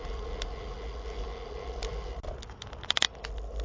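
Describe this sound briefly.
Riding noise from a road bike.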